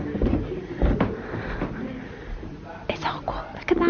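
Hushed, whispered voices, with a couple of soft thumps in the first second or so and a breathy whisper about three seconds in.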